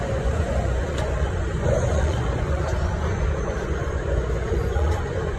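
Steady low rumble of a vehicle engine running at idle, with a short louder bump near the end.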